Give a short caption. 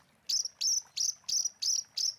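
Songbird masteran (training) recording of harsh, rapid-fire trills and rattles.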